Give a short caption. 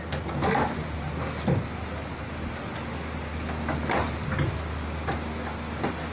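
A screwdriver and hands working at the door and hinge of an LG front-loading washing machine: irregular clicks and knocks of metal and plastic.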